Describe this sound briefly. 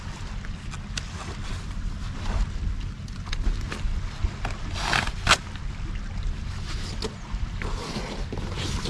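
Steady low rumble of wind on the microphone over small waves lapping on a stony shore.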